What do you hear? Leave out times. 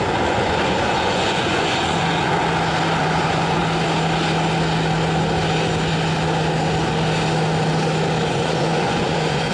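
Twin CFM56-7 turbofan engines of a Boeing 737-700 business jet running at taxi power: a steady, even jet noise.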